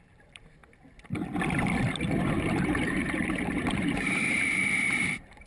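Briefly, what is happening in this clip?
A diver's exhaled breath bubbling underwater.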